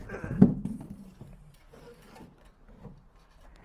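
Handling noise as a patio heater's metal burner and reflector assembly is lifted out of a cardboard box: a short bump about half a second in, then faint rustling and small knocks.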